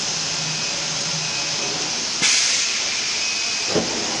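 ATC CNC router with automatic feeding running steadily with a low hum and hiss. About halfway through comes a sudden sharp hiss of compressed air venting that fades within a fraction of a second, and near the end a short thump.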